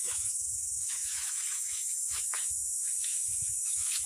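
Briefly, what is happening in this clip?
Steady, high-pitched buzzing of an insect chorus.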